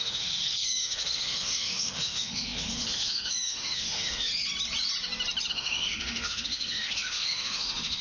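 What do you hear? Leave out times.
A crowd of parakeet chicks calling at once: a dense, continuous chorus of shrill squawks and chirps.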